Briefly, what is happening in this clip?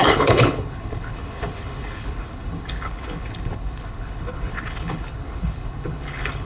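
A silicone spatula folds a mayonnaise-dressed pasta, potato and pea salad in a glass bowl: soft wet squelching and scraping.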